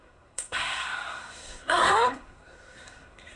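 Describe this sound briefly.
People eating very spicy Korean instant noodles: soft chewing.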